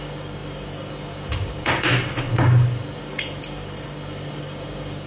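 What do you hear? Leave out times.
A brief cluster of small plastic clicks and handling knocks as a USB flash drive and micro-USB OTG adapter are pulled apart and handled close to the microphone, over a steady low background hum.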